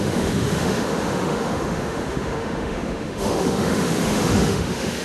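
Small waves breaking and washing up a sandy beach, one surge of surf at the start and a second, louder one about three and a half seconds in that then fades. Wind rumbles on the microphone underneath.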